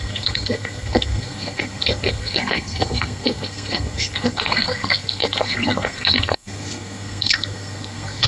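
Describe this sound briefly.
Close-miked chewing of a sausage-and-cheese pizza slice.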